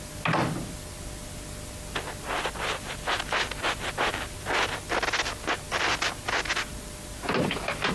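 A door shut with a single thud, then footsteps crunching through snow, about three to four steps a second for several seconds, then a quick cluster of clicks and a clunk as a small van's door is opened.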